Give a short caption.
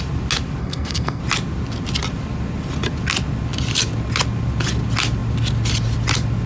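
Baseball trading cards flipped by hand one at a time.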